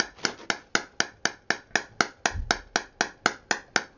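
Vetron 300 shockwave therapy unit's handpiece firing pulses: sharp clicks at an even rate of about four a second.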